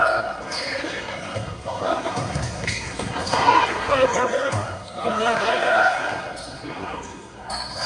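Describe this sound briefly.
Volleyball rally in an echoing gym: players and spectators shouting and calling out over one another, with thuds of the ball being struck and hitting the floor.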